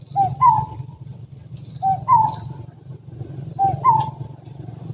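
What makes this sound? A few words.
bird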